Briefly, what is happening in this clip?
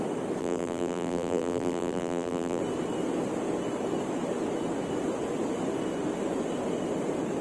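Small waterfall pouring into a rock pool: a steady, unbroken rush of falling water, with a constant high cicada drone above it.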